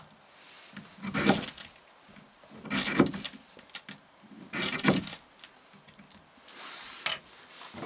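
Knife blade shaving strips off a stick of dry split wood: three long scraping strokes about two seconds apart. Fainter scrapes and a sharp knock of wood on the plank floor follow near the end.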